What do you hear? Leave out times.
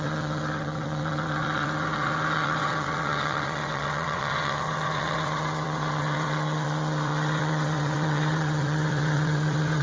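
Homemade CNC router running while its stepper-driven gantry moves across the bed: a steady motor hum with overtones and some added mechanical noise.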